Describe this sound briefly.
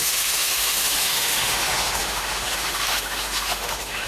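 Tap water poured from a pot into a hot roasting pan around a seared beef roast and vegetables.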